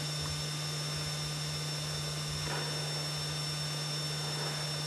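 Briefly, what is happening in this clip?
Steady low electrical hum with faint hiss and a thin high whine.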